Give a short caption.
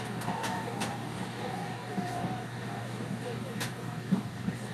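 Arakawa Line tram running on its track, heard from inside the driver's cab: a steady low hum with scattered clicks and knocks from the wheels and rail joints.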